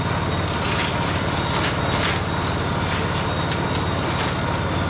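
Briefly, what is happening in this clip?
Threshing machine running while dry chickpea plants are fed into it: a loud, steady mechanical din with repeated knocks and crackles as the plants are beaten.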